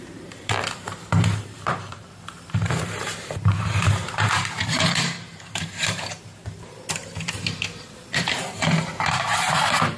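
Irregular plastic clicks and clatter as a shaver is handled and a plastic screwdriver-bit case is opened, with metal bits rattling in their slots as one is picked out. The clicks come in bunches, thickest near the middle and again near the end.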